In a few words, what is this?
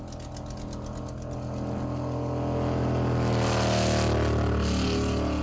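motorboat engine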